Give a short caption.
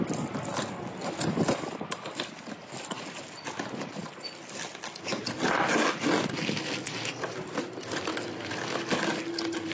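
Burnt copper windings being worked out of an electric motor's stator with hand tools: irregular metallic clinks, knocks and crinkling scrapes, a few of them louder, over a faint steady hum.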